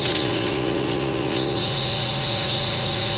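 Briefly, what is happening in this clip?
Hot air rework station blowing through a small nozzle onto a surface-mount chip to melt its solder: a steady hiss of air over a constant electrical hum.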